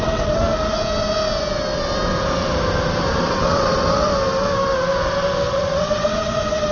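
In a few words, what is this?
quadcopter motors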